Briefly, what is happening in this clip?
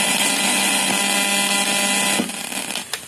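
FM radio static, a loud hiss of untuned noise, from the MZ M423SP soundbar's speaker as its FM tuner is stepped with the buttons. The hiss cuts in and out several times, with quieter stretches in between.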